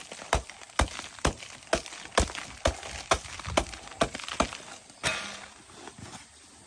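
A knife blade chopping into the dry, crumbly earth of a broken-up termite mound on a sack, breaking it apart to get at the termites inside: sharp, even chops about two a second that stop about four and a half seconds in.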